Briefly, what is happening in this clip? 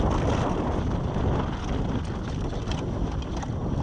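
Downhill mountain bike running fast down a dirt trail.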